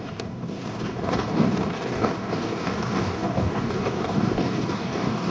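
A rope-bound, sheet-wrapped body dragged across a dry dirt street: a continuous rough scraping of cloth over dirt and grit.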